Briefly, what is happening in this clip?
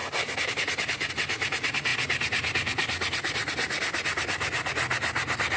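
Hand brush scrubbing a wet, textured plastic interior panel of a truck cab in rapid, even back-and-forth strokes, working in sprayed-on cleaner.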